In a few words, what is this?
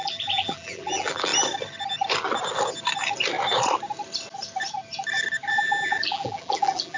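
metal detector pinpointer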